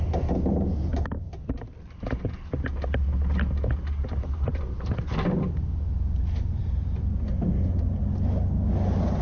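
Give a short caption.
Polyethylene hull of a Hobie Pro Angler kayak sliding and scraping along PVC pipe bunks as it is pulled onto a wooden cart, with scattered knocks and rubbing over a steady low rumble.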